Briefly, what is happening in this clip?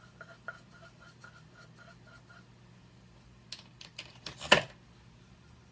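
Makeup products and brushes being handled on a table: scattered sharp clicks and clacks, like compacts and cases being opened, closed and set down.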